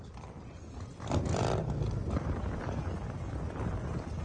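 Motorcycle engines running, with a louder rev-like burst about one and a half seconds in over a steady low rumble.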